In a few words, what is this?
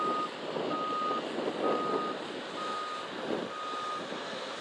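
backup alarm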